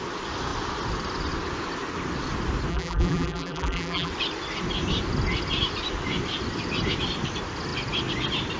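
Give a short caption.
Bush ambience.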